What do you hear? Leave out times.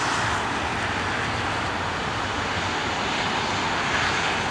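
Airbus A330-200 jet engines running at taxi power as the airliner rolls along the taxiway. A steady rushing noise that grows gradually louder.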